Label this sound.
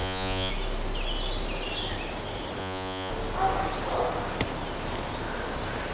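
outdoor ambience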